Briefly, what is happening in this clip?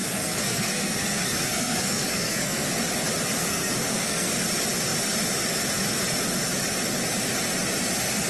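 Jet engine running steadily: a constant loud rush with high-pitched whine tones.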